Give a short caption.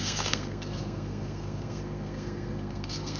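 Chef's knife cutting through a peeled onion and striking a wooden cutting board.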